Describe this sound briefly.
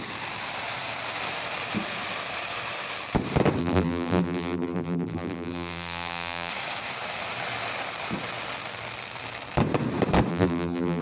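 Aerial fireworks display.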